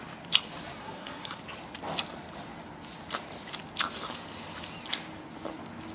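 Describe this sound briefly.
A person chewing and slurping spicy instant ramen noodles, with scattered short clicks and smacks at irregular moments.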